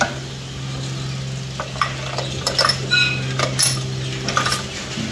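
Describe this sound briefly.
Scattered light metallic clicks and taps of diesel engine valvetrain parts being handled and seated as rocker arm and Jake brake assemblies are fitted onto the cylinder head, over a steady low hum.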